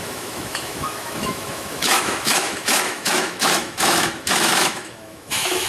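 Handheld impact wrench driving a fastener on a motorcycle front shock assembly in short trigger bursts, about seven quick rattling bursts roughly three a second, then a short pause and one more burst near the end. Steady workshop background underneath.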